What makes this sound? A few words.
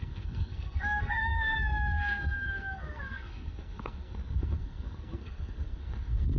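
rooster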